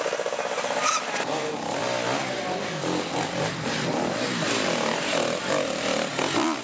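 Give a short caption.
Enduro dirt bike engines revving hard, the pitch rising and falling unevenly with the throttle as the bikes work through a tight off-road test section.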